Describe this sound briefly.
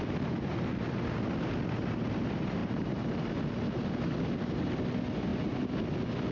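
Steady rush of wind on the microphone over the even drone of a Honda CB1300SB's inline-four engine, as when riding at a constant speed.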